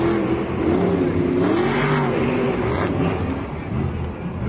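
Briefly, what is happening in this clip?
Monster truck's supercharged V8 revving hard, its pitch rising and falling again and again as the truck is thrown around the dirt.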